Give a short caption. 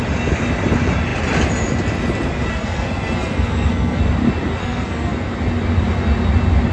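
Metra MP36PH-3S diesel-electric passenger locomotive approaching slowly with its commuter train.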